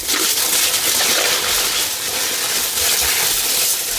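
Foam packing peanuts rustling as hands dig through them inside a cardboard box, a steady jumble of small clicks and scrapes.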